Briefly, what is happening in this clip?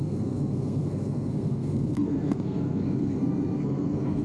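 Steady drone of a turboprop airliner's engine and propeller heard inside the cabin, a low hum with several steady tones over a rumble.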